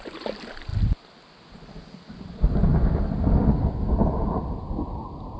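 A long, uneven rumble of thunder that comes in about two seconds in and keeps rolling.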